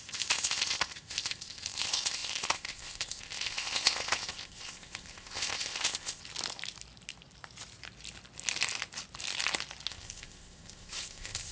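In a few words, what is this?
slime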